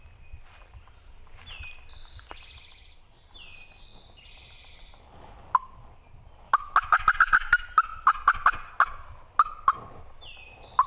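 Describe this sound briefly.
Turkey calling on a hand-worked turkey call.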